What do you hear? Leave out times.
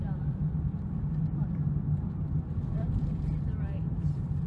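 Steady low road rumble inside a moving car.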